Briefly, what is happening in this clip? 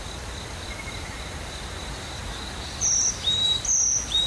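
Tropical rainforest morning ambience.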